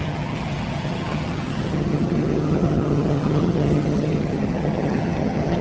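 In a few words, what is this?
wind and surf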